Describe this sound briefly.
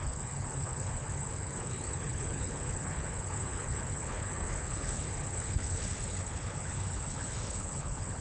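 Steady, unbroken high-pitched chorus of insects such as crickets, over a faint low rumble.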